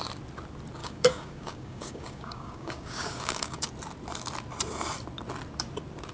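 Close-up crunchy chewing of a big mouthful of raw vegetables wrapped in a leaf, with irregular crisp crunches and wet mouth clicks.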